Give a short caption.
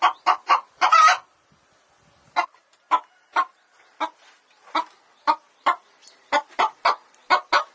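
Domestic hen clucking in quick runs of short calls.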